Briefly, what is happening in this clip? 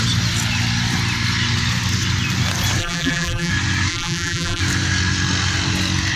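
Steady drone of an engine running at a constant speed.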